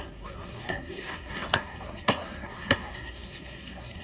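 Large knife chopping a tuna loin into cubes on a wooden chopping block: five sharp strikes, the three loudest in the second half, about half a second apart.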